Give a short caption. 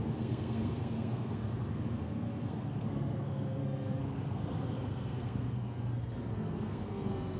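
GolAZ-5225 city bus heard from inside the passenger cabin while driving: steady engine drone and road noise, its pitch sliding as the bus changes speed.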